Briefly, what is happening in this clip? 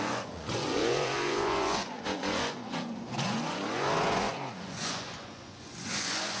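Rock bouncer buggy engines revving hard again and again, the pitch rising and falling, as the buggies claw up a steep rocky dirt hill with tyres spinning and throwing dirt.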